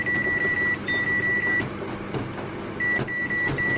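Microwave oven beeping: two long beeps in the first two seconds, then a quicker run of shorter beeps near the end, over a steady hum.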